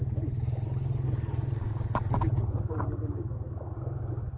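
A steady low rumble, with a few sharp clicks a little after two seconds in.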